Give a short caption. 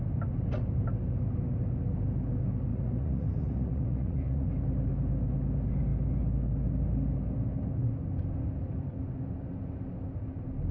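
Steady engine drone and road rumble of a tractor-trailer truck, heard from inside its cab while cruising along a highway.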